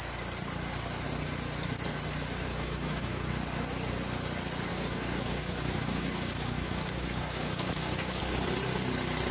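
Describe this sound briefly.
Steady high-pitched chorus of rainforest insects, crickets or cicadas, droning without a break.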